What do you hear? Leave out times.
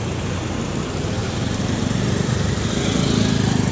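Steady street traffic noise from slow, jammed cars.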